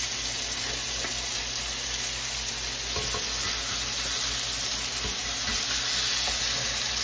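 Hamburger patties sizzling steadily as they fry in a hot cast iron skillet, with a couple of faint clicks partway through.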